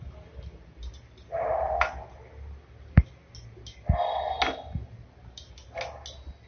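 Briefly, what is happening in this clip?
Dough being rolled into small balls between the palms.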